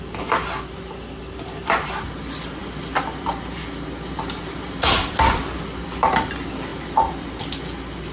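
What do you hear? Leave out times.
Chef's knife chopping on a plastic cutting board.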